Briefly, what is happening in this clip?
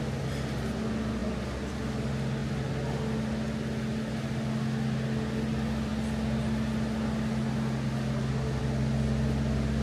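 City street traffic.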